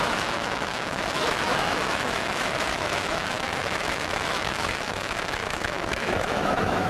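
A room of dinner guests laughing and applauding: a dense, steady clatter of many hands clapping with laughter, easing slightly near the end.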